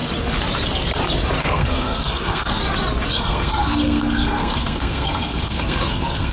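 Small birds chirping, with a few sharp clicks and soft suckling sounds from nursing puppies. A short low tone comes about four seconds in.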